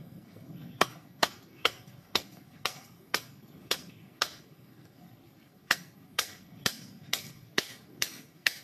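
Repeated sharp blows of a hand tool, about two a second, in two runs of eight strokes with a short pause between them.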